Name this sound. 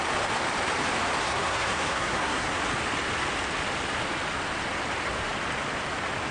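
stream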